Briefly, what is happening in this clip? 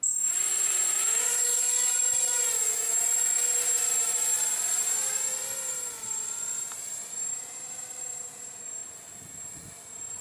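Eachine Assassin 180 FPV racing quadcopter in flight: its four brushless motors and propellers whining, the pitch rising and falling as the throttle changes.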